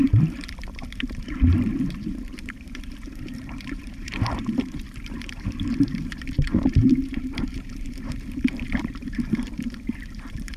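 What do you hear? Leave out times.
Sea water heard through an underwater camera: muffled sloshing.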